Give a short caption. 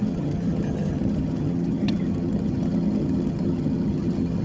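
Airbus A319 cabin noise on final approach: the steady roar of the engines and the airflow over the fuselage, with one low hum held at a constant pitch.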